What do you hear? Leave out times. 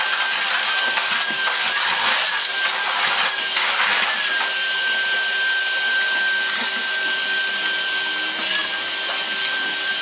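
Vacuum cleaner running steadily with a high whine as it sucks years of debris out of an old car's floor and seats.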